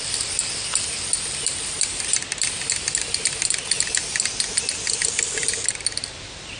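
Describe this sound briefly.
Aerosol spray paint can spraying in two long bursts of hiss.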